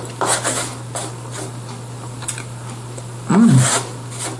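A fork scraping and clicking on a plate as the last food is gathered up, a few light strokes, then a short hummed "mmm" of enjoyment about three and a half seconds in.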